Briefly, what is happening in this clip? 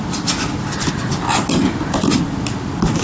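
Hands handling cardboard toy boxes: light scrapes, taps and rustles of the packaging.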